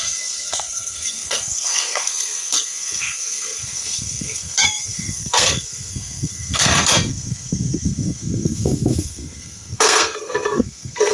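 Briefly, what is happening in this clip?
A metal spoon clinks and scrapes against an enamel bowl and aluminium pans as pieces of meat are spooned into a pan on a wood-fired stove.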